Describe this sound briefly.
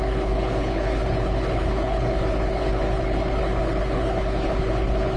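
Steady low background hum and hiss with no distinct events: room tone picked up by the recording microphone.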